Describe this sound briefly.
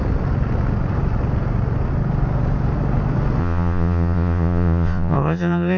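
Royal Enfield Meteor 350's single-cylinder engine running steadily under way, heard from the bike with a steady rush of wind and road noise over a low, even hum.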